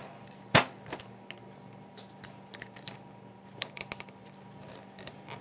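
Light, sharp clicks and taps against near silence: a screwdriver and metal parts knocking on a Honda Shadow VT600 carburetor as a hose is worked off it. Three clear clicks come about two-thirds of a second apart at first, then scattered fainter ticks follow.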